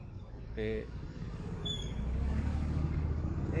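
A motor vehicle engine running nearby, a steady low hum that grows louder about halfway through, over general street noise.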